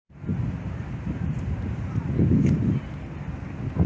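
Wind buffeting a phone microphone: a low, uneven rumble that swells and eases in gusts, after a moment of silence at the start.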